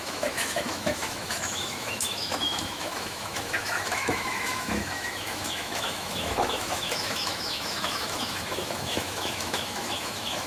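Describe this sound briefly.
Birds chirping.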